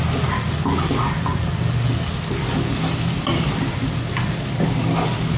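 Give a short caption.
Boiled jackfruit and potato pieces being stirred into fried masala in a kadhai: a spatula scraping and knocking against the pan, with a few sharp knocks, over a light sizzle of frying.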